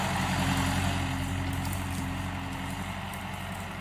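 JCB 3DX backhoe loader's diesel engine running steadily at low revs while the machine works, with a faint steady whine for the first few seconds. A sharp knock comes right at the start.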